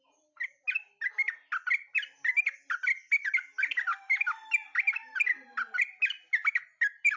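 Yellow-vented bulbul (terucuk) singing vigorously: a long, rapid series of short chirping notes, several a second, starting about half a second in and running nearly seven seconds.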